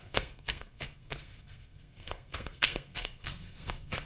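A deck of tarot cards shuffled by hand, overhand between the palms: a quiet run of quick, irregular card flicks and slaps, several a second.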